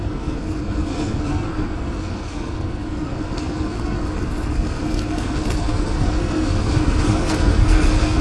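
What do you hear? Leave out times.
Tornado wind, a continuous roar that grows steadily louder as the tornado closes in.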